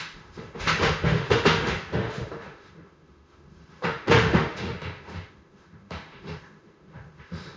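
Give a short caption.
Labrador puppies moving about in their pen right at the microphone.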